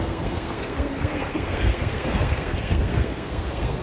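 Small sea waves breaking and washing up a sandy beach, a steady surf wash, with wind rumbling on the microphone.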